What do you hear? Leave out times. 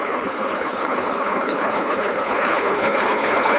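A dense chorus of many birds calling at once, growing louder.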